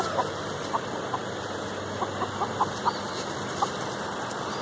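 Chickens clucking: about a dozen short, separate clucks spread over the first four seconds, over a steady background hiss.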